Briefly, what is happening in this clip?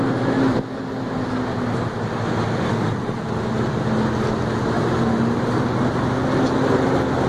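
Steady road traffic noise with vehicle engines running close by, a low droning hum that wavers slightly in pitch.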